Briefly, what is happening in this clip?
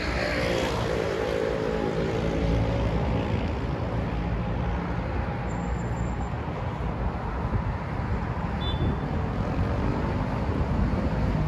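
Steady traffic on a busy multi-lane city road: engines and tyres of passing cars and buses with a continuous low rumble.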